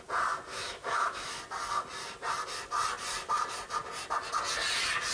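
Felt-tip marker writing a signature on a PC case, rubbing across the surface in short strokes about two a second.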